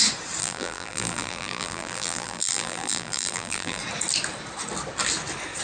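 Eating noises from sambhar-soaked vadas being eaten: a series of short, sharp wet mouth smacks and squishes, the loudest just after the start and about two and a half seconds in.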